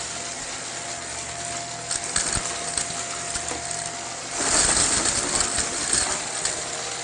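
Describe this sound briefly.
Upright vacuum cleaner running on a rug.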